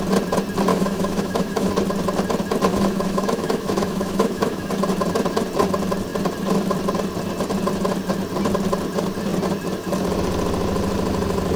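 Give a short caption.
Voron 3D printer printing a Benchy at speed-run settings (150k acceleration, 350 mm/s): its stepper motors buzz and whine in rapid, ever-changing tones as the toolhead darts about, over a steady hum.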